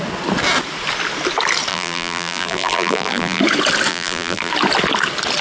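Kayak paddle strokes in canal water: small irregular splashes and drips, a little louder from about two and a half seconds in.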